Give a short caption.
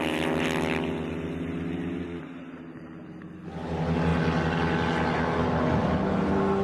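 Two Moriwaki MD250H race bikes' 250 cc four-stroke single-cylinder engines at racing speed, pitch climbing and dropping again and again as they shift gears through the corners.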